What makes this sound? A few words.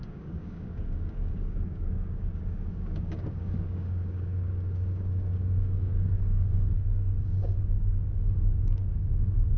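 car road noise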